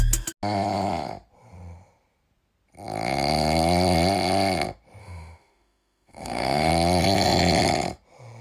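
French bulldog puppy snoring on its back: a shorter snore, then two long snores of about two seconds each, with short soft breaths between them.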